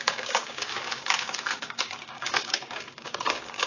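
Stiff plastic packaging tray crackling and clicking as action figures are pried out of it, in quick irregular snaps.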